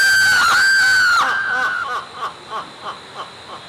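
A man's loud, high-pitched, drawn-out cry lasting about a second and a half, running straight into a string of short laughing bursts that fade away: a theatrical villain's laugh. A steady high insect drone runs underneath.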